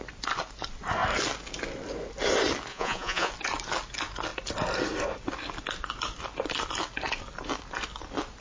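Close-miked biting and chewing of a sauce-soaked piece of fried, breaded meat: crunching and crackling of the coating, with a louder crunch about two and a half seconds in.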